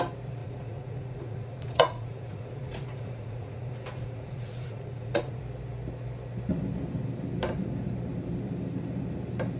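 Butter melting in a pot, pushed around with a wooden spoon that knocks against the pot a few times. A soft sizzle thickens about six and a half seconds in as the butter heats.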